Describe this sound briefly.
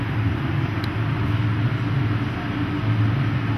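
Steady machine noise: a low hum under an even rushing hiss.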